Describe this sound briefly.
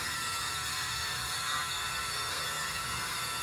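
A miniature battery-powered toy leaf blower (the World's Smallest Leaf Blower) running steadily, its tiny motor and fan giving a constant high-pitched buzz with slight swells in loudness.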